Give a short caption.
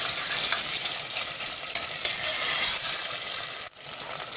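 Mutton pieces sizzling in hot oil with ginger-garlic paste in a steel pressure cooker, with a ladle stirring the meat.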